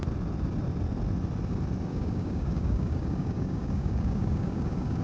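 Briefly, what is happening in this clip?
Kawasaki Ninja 650R parallel-twin motorcycle, first running slowly at low revs.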